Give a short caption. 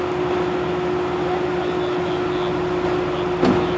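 Off-road vehicle engine running with a steady hum.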